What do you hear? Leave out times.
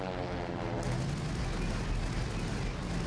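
World War II propeller fighter plane flying past in a film dogfight, its engine note falling in pitch.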